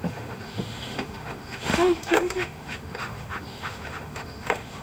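A Saint Bernard puppy and a Labrador wrestling in play, with a few short growls and grunts about two seconds in. Scuffling knocks and clicks of paws and claws on wooden deck boards.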